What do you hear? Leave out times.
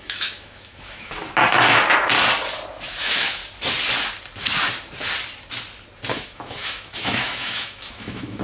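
Hands crumpling clear plastic film and foil, and sweeping loose rice grains and scraps across a hard board: irregular crinkling and rustling broken by small clicks and rattles.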